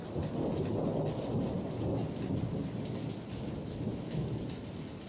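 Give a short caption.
Hail and rain falling hard, a dense steady patter of many small ticks.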